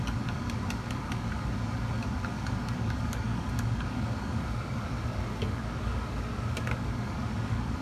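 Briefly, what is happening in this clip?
Steady rushing noise with a low hum from the gas stove and kitchen, with a few faint ticks scattered through, as cooking oil heats in a pan before frying.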